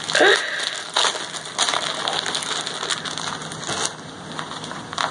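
Clear plastic bag crinkling in short, irregular rustles as it is pulled open and a skein of yarn is taken out.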